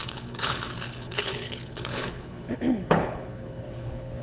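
Ice cubes being dropped into a cocktail shaker glass, clattering and clinking in several short bursts, then a single sharp knock about three seconds in.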